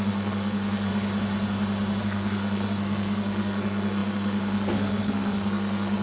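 Steady low electrical hum with an even hiss behind it; nothing else happens.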